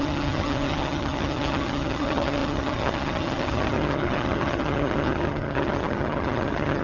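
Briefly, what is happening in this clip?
Electric bike's drive motor whining in pitch with road speed.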